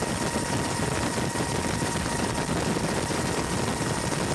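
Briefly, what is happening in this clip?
Helicopter engine and rotor noise as heard from aboard the helicopter.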